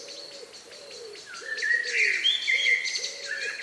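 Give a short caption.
Several songbirds chirping and singing in overlapping, varied phrases.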